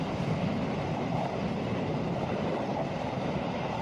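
Express passenger train's coaches passing close by at speed: a loud, steady rush of wheels running on the rails.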